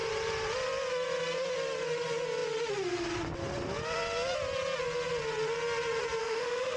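Quadcopter's electric motors and propellers whining steadily, dipping in pitch about two and a half seconds in and rising back as the throttle eases and returns.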